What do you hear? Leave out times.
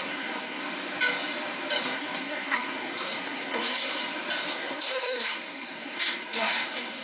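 Jumbo prawns sizzling as they fry in a thick tomato-ketchup sauce in a pan, with a metal ladle stirring and repeatedly clacking and scraping against the pan.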